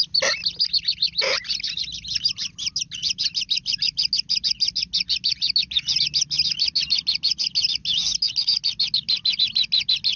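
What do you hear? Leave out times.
White-throated kingfisher nestlings giving a rapid, unbroken run of high begging chirps.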